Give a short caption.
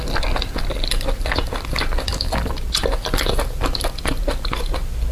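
Close-up eating sounds.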